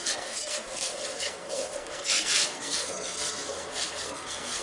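A bare hand rubbing oil over a wooden board: a series of soft, irregular swishes of palm and fingers sliding across the oiled wood.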